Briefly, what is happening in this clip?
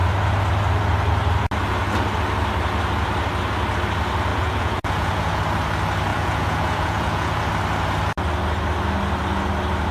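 Diesel engine of a KiHa 200 railcar idling while the train stands at the platform: a steady low drone that breaks off for an instant several times.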